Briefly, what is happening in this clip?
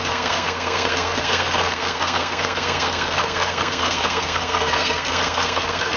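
A 496 cubic-inch big-block Chevrolet V8 with a solid roller cam, running on an engine dyno and idling steadily.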